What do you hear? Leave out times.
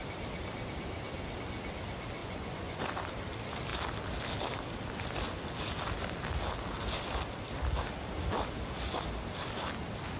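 Evening insects chirring in a steady, high-pitched chorus.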